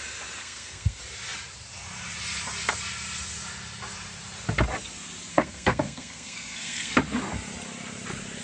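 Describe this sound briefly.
Plastic trim panel being pulled off by hand: a series of sharp clicks, pops and knocks from its push clips and from plastic being handled.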